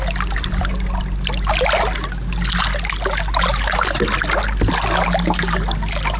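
Water trickling and sloshing in small, irregular splashes as a large barramundi is held by the jaw at the surface and moved through the water to revive it before release.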